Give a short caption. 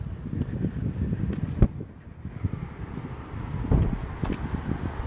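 Wind rumbling on a phone microphone as the person walks, with frequent sharp thumps from footsteps and handling of the phone.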